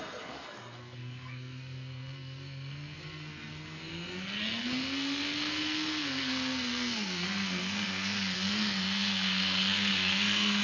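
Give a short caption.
Diesel engines of pulling trucks and tractors running hard under load.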